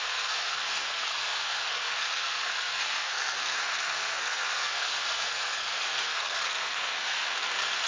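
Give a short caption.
Giant hanging strings of millions of firecrackers going off at once, the reports so dense that they blend into one continuous rushing crackle.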